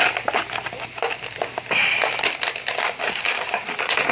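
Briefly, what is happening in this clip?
Clear plastic blister packaging crinkling and crackling as it is handled and worked open, with irregular sharp clicks and snaps.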